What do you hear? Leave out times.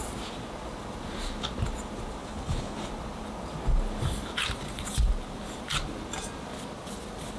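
Hands kneading a stiff dough of condensed milk and cocoa powder in a glass bowl: irregular sticky squishes and pats.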